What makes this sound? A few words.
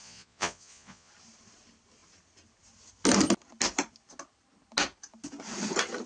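handling clatter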